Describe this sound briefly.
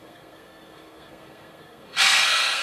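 Diesel locomotive standing with its engine running at a steady hum.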